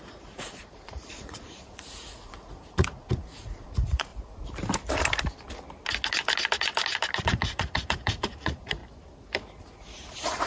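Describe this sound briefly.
Pieces of timber knocked and shifted against each other.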